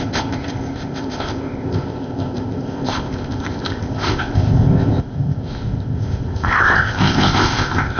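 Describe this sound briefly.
Pet raccoon at its water tub and eating: wet chewing, dabbling and scuffling sounds over a low hum.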